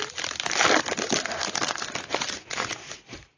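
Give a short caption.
Foil wrapper of a 2021 Panini Mosaic football card pack being torn open and crinkled by hand.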